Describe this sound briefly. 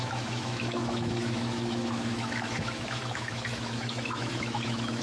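Small forest stream trickling and gurgling over stones, with a faint steady low hum underneath.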